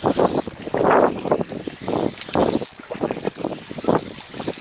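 Spinning reel cranking and clicking in uneven bursts under the pull of a hooked fish, which the angler takes for a carp.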